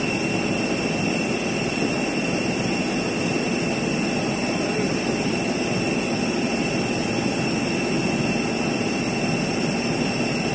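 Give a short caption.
Jet aircraft running on the apron: a loud, steady rushing noise with several high-pitched whining tones held throughout.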